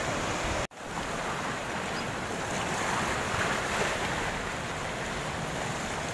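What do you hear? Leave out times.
Floodwater and waves washing steadily through a breached embankment.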